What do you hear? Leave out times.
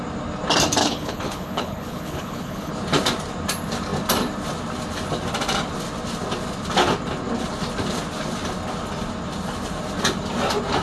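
Scrap computer motherboards knocking and clattering as they are handled and packed into a woven plastic sack: a string of separate knocks.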